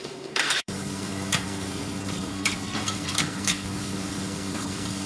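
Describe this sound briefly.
A metal spatula scraping and clacking on a flat iron griddle while food sizzles.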